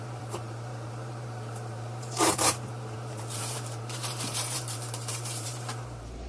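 Protective plastic film being peeled off a 3D printer's enclosure: one loud rip about two and a half seconds in, then crinkling of the loose plastic for a few seconds.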